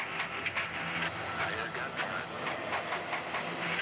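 Archival 911 call recording from the start of the February 1993 ATF raid on the Branch Davidians, played back: indistinct voices on the call line under a heavy, noisy hiss, with many sharp clicks.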